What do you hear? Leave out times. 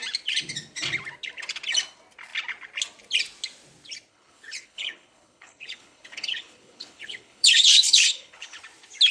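A flock of budgerigars chirping in short, quick calls and flapping their wings.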